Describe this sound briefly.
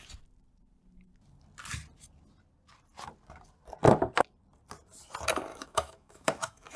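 A clear plastic gift box and its packaging handled with gloved hands.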